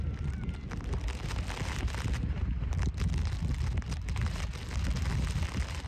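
Very strong mountain-top wind buffeting the microphone: a loud, irregular low rumble with crackles.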